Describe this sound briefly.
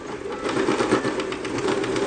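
Computerized domestic sewing machine stitching a cushion seam down to the corner with a rapid, even stitch rhythm.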